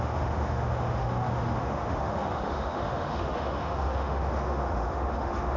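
A small bird chirping repeatedly, short high calls about two a second, over a steady outdoor background hiss.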